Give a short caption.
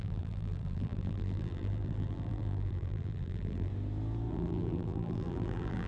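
Turbocharged Polaris RZR side-by-side engine revving up and down over and over as it is driven hard.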